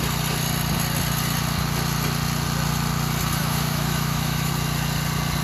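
Small petrol engine of a portable rail-mounted track maintenance machine running steadily at constant speed.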